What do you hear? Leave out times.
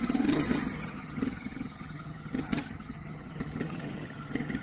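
Trial motorcycle's single-cylinder engine working a rocky climb.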